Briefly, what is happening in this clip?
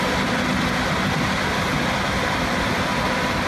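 SF2104G large farm tractor's diesel engine running steadily under load, pulling a ditching implement through the soil; a constant drone with an even hum.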